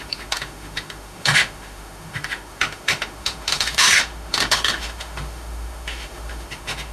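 Irregular small clicks and taps of a soldering iron and a hand tool working against wires, a small circuit board and the plastic case while the wires are desoldered; the sharpest click comes about four seconds in.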